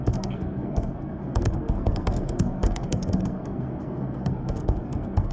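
Typing on a computer keyboard: a quick run of key clicks, a short lull around the middle, then more keystrokes near the end.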